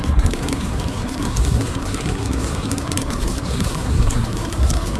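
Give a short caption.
Car-interior ambience in the rain.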